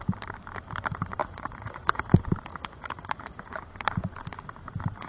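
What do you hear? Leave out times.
Continuous irregular rattling and knocking, typical of a bicycle in motion jostling over the road.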